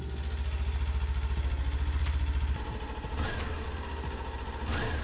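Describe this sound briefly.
Kawasaki Ninja 400 parallel-twin engine idling and being revved up and let fall back several times. Its exhaust note is heard with the stock silencer and with an M4 slip-on in turn.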